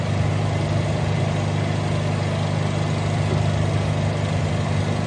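Steady low hum of a running motor, even and unbroken.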